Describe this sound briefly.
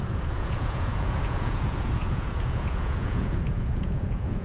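Wind buffeting a GoPro 10's microphone while riding a bike, a steady heavy low rumble.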